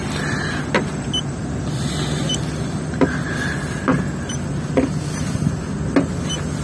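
Light clicks of a paint thickness gauge's probe being set against the car's body panels while the paint coating is measured, five taps at uneven intervals over a steady low hum.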